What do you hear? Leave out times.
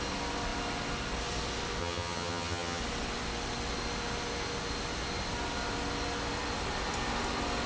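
Steady machine-shop drone: machinery running with several steady hum tones layered over a constant rush.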